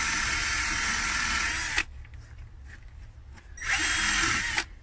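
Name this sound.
drill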